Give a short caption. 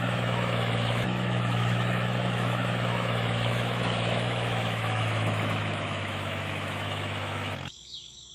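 A few quick rising chirps over a soft hiss.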